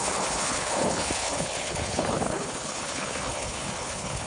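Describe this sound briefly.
A group of two-stroke mopeds running and revving, their engine notes rising and falling as they ride off together.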